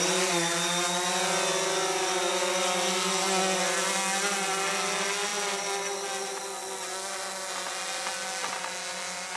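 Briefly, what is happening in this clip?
DJI Phantom 4 quadcopter's four electric motors and propellers spinning up on the ground with a wavering pitch.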